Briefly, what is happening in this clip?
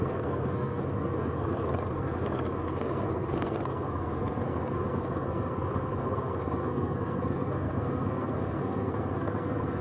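Cruiser motorcycle engine running while riding on the open road, with wind and road noise over the microphone.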